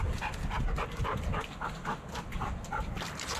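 Dog panting hard and fast, about four or five pants a second, with wind rumbling on the microphone.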